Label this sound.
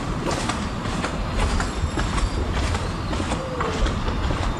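train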